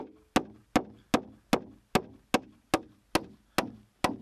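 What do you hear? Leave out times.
A hammer driving nails into pine floor joists: light taps in short bunches.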